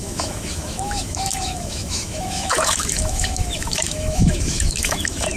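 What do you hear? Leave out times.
Shallow pond water splashing and trickling as hands reach in and lift a plastic-bottle fish trap and its line, with scattered small splashes and drips.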